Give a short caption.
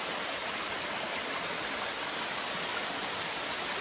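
Spring-fed creek water running over stones, a steady rushing that does not change.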